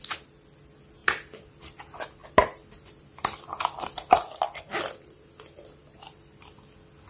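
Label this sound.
slime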